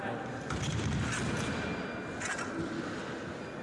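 Indistinct background voices echoing in a large sports hall, with a few sharp clicks or knocks, one about a second in and another around two and a half seconds.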